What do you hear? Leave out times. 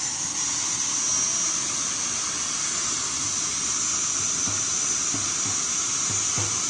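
Steady rushing noise of a tall waterfall plunging into its pool.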